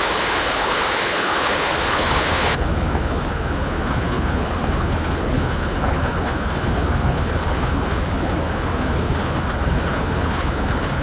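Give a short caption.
Water pouring through the sluices of a canal lock gate as the lock chamber fills, a loud steady rush.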